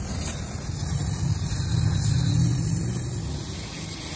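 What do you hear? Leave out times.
Gas welding torch flame hissing steadily against a steel gear.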